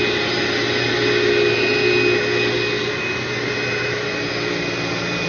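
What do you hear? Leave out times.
Upright carpet vacuum with a brush roll running steadily: a high whine over the motor hum, the level swelling and dipping a little as it is pushed back and forth across the carpet. This is the dry-vacuuming pass, picking up dry soil and hair before steam cleaning.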